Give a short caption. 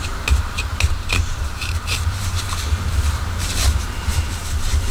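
Handling noise from unboxing a multitool: hands rubbing and shifting the box and tool, with many small clicks and a low rumble that swells and fades.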